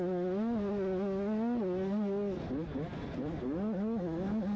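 KTM 85 two-stroke dirt bike engine running hard at high revs, its pitch held high with small rises and falls as the throttle works. About halfway through the revs drop and waver briefly, then climb back to a high steady pitch near the end.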